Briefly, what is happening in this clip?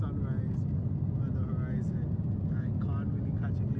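Airliner cabin noise in flight: a steady, loud, low roar of engines and airflow heard from a window seat, with faint voices in the background.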